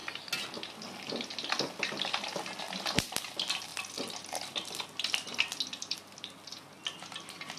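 Battered breadfruit pieces sizzling and crackling in hot oil in a metal wok as the browned pieces are lifted out. Metal utensils clink and scrape against the wok, with one sharp knock about three seconds in.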